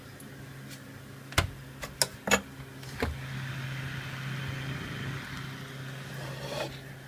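KDK 15WUE window-mount exhaust fan running: a steady motor hum under a rush of moving air that swells through the middle. A few sharp clicks and taps come around one and a half to two and a half seconds in.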